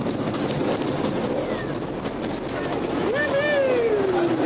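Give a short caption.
Miniature ride-on train rolling along its track with a loud, steady rumble and rattle.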